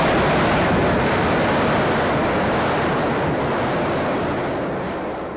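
Lockheed C-130 Hercules climbing away overhead with its JATO solid-fuel rocket bottles firing alongside its four turboprop engines: a loud, steady rushing noise that fades gradually over the last few seconds as the aircraft pulls away.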